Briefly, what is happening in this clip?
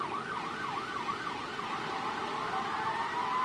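Emergency vehicle sirens wailing in slow rising and falling sweeps, two or more overlapping.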